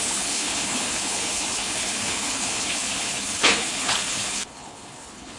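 Steady hissing kitchen noise with two sharp knocks, as of things being handled at the counter, about three and a half seconds in. The hiss then cuts off suddenly, leaving a quiet room tone.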